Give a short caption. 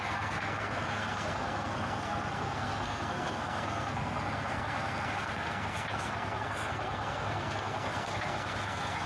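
An engine-driven two-bag concrete mixer running steadily, its geared drum turning with a load of 1:4:8 plain cement concrete inside.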